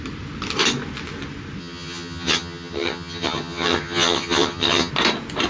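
Aluminium stovetop moka pot being put together: a couple of sharp metal clinks, then the upper chamber screwed onto the base in a quick run of short rasping twists of the threads, three or four a second.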